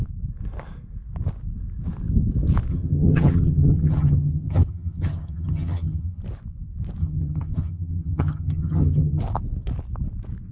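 A hiker's footsteps crunching on a rocky, gravelly trail, about two steps a second, over a steady low rumble.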